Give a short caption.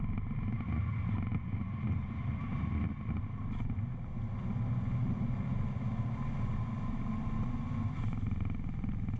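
A Subaru's engine heard from inside the cabin at track speed, under load, its pitch rising and falling as it accelerates and eases off.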